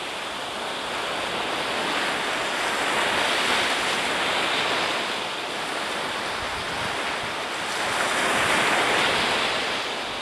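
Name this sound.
waves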